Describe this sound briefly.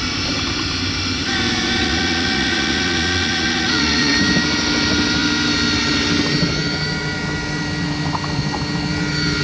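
Brushless 18-volt cordless drill driving a boat's propeller shaft, running flat out with a steady whine that shifts in pitch a few times as the motor's speed changes under the load of the tender and two people.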